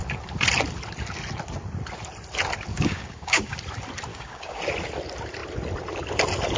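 Wind buffeting the microphone and water washing against the hull of a small outrigger boat, with a few brief louder surges.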